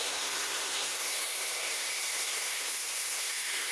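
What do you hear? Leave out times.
Handheld circular saw cutting through a sheet of plywood. After a few light clicks.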